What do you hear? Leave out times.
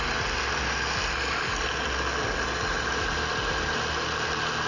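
Electric countertop blender motor running steadily at full speed, its blades grinding peanuts into a coarse, thick meal for peanut butter.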